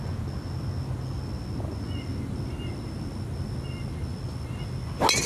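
A driver striking a golf ball off the tee: one sharp crack about five seconds in, the loudest thing by far. Behind it runs a steady, pulsing insect trill.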